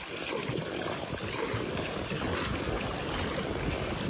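Oars of an inflatable rowing raft dipping and pulling through lake water, with water splashing and trickling along the hull and a few light knocks.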